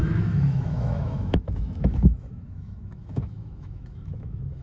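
A few sharp knocks and clatters as items in the plastic underfloor cargo organizer are handled, with rustling at the start. Under them the SUV's idling engine hums steadily.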